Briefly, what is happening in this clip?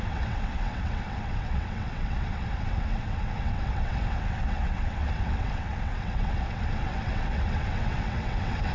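Small motorcycle engine running while riding at road speed, with wind buffeting the microphone.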